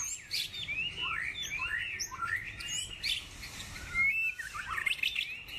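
Caged white-rumped shamas singing together: a busy run of quick rising-and-falling whistles and chirps from several birds, overlapping without a break.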